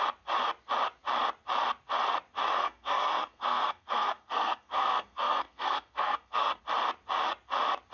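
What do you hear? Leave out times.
Shortwave static from a Tecsun PL-330 portable receiver.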